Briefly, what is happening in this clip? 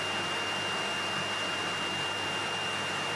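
Henry vacuum cleaner motor running steadily with its hose off, pulling air through the open inlet. It makes a steady rush of air with a thin high whine.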